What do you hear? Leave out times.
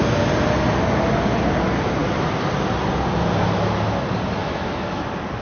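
City street traffic noise, a steady rush of passing vehicles.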